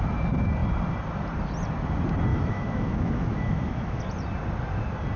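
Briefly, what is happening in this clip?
A train passing close by.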